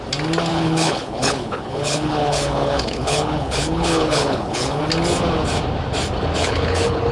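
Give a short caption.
Aerosol spray can hissing in many short bursts as a protective coating goes onto the bare metal of an absorption fridge's cooling unit.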